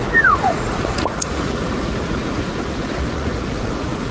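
Swollen river current rushing steadily. About half a second in there is a short falling whistle, and a couple of faint clicks come just after a second.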